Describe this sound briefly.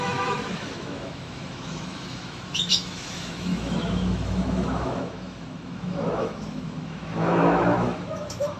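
Outdoor ambience.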